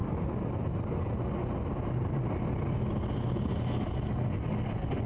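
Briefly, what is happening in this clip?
Steady engine and road noise of a moving vehicle.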